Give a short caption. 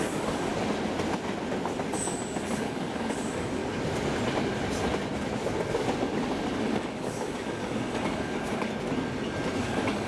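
Freight train of enclosed auto rack cars rolling past close by: a steady rumble of steel wheels on rail, scattered with clicks and knocks from the wheels and couplers.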